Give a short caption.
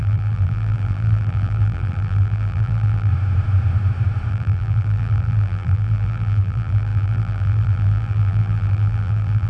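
Wind rushing over a helmet-mounted GoPro as the helmet falls through the air on its own after coming off a skydiver. A steady, loud rumble of buffeting air.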